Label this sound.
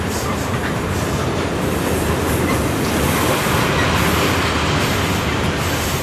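freight train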